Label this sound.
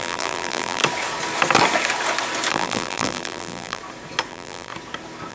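plastic casing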